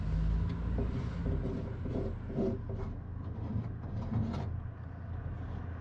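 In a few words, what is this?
engine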